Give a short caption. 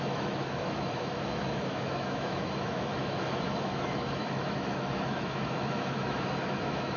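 Steady drone of an LC-130H Hercules' four turboprop engines and propellers, heard from inside the flight deck in flight.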